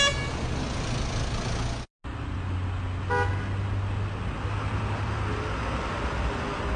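Steady street traffic rumble with a short car horn toot near the start and a second, fainter toot about three seconds later. The sound cuts out for a moment just after two seconds.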